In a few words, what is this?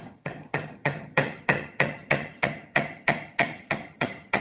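hammering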